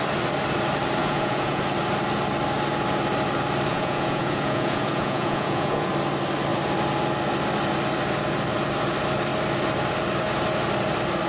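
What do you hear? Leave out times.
Amphibious long-reach excavator's diesel engine running steadily as the machine digs.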